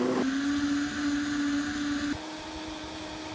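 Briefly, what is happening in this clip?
High-powered Vitamix and Blendtec countertop blenders running at speed, blending smoothies with a steady motor whine.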